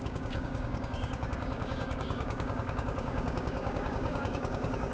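An engine running steadily at an even speed, with a rapid, regular beat.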